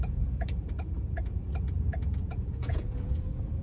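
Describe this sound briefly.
Van driving on a road: steady engine and road rumble.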